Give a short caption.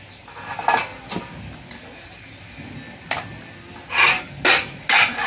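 Metal clinks and clatter of kitchenware: a metal wok with a ladle in it being handled and set down on a small gas stove.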